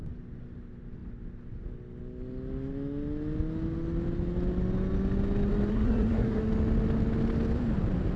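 Motorcycle engine accelerating, its pitch rising steadily for about six seconds, then a sharp dip at a gear change near the end, with rushing wind noise growing as speed builds.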